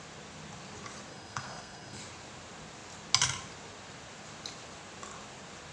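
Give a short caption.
Sparse eating sounds from a meal eaten by hand off a plate: small clicks and crunches of crispy salted dried fish and rice.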